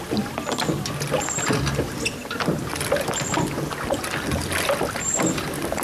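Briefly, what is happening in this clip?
Pedal-driven twin-hydrofoil drive on a kayak, its cable linkage and trolling-motor-mount arms clicking and knocking irregularly as the foils swing back and forth; the cables are still slack and need tightening.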